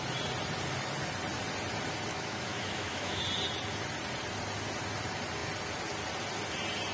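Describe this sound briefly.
Steady rushing background noise with a low hum and no distinct events.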